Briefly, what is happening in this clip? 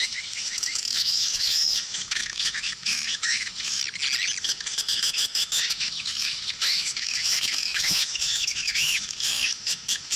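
Swiftlet lure call: a dense, nonstop chorus of rapid, high chittering swiftlet twitters, the 'outside' sound played from a swiftlet house to draw the birds in.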